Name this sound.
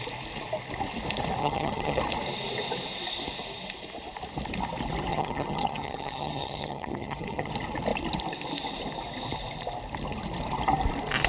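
water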